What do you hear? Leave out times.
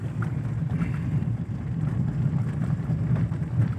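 Car driving on a wet road, heard from inside the cabin: a steady low engine and tyre rumble, with a few faint ticks.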